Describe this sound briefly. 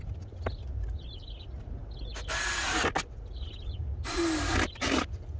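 A cordless drill driving screws into the wood of a shed wall in short bursts.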